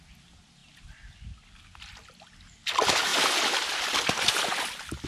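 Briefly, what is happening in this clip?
A hooked pangas catfish thrashing at the water's surface.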